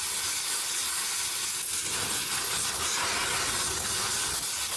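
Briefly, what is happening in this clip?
Gas torch burning with a loud, steady hiss as it heats a bent chassis frame rail during chain-pull straightening.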